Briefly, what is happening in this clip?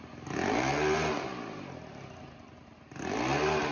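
Stage 4 Predator 212cc single-cylinder engine on a mini bike, blipped by the twist throttle.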